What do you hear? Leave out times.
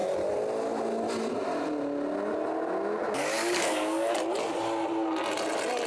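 Performance car engines revving hard and accelerating, the pitch climbing and dropping again and again.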